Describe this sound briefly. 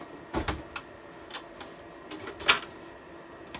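Irregular metallic clicks and clacks of a Dell PowerEdge rack server's sheet-metal top cover being pressed and worked onto the chassis while it fails to seat, with a few sharper snaps, over a faint steady hum.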